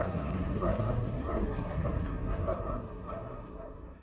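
A dog yipping over and over, about one and a half yips a second, over steady low background noise. The sound fades out near the end.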